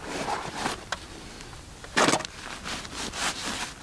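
Rustling and handling noises at a backpack as gear is pulled out, with a sharp double knock about two seconds in, the loudest sound.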